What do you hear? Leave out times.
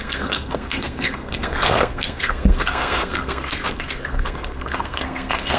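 Close-up eating sounds: chewing, lip smacks and bites as meat curry and rice are eaten by hand.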